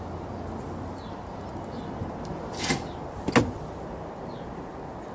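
Steady background hiss with a brief whoosh about three seconds in, followed under a second later by a single sharp knock.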